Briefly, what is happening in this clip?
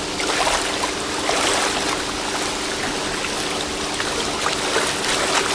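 Water splashing and lapping in irregular surges over a steady hum of ship engines, several held tones that do not change.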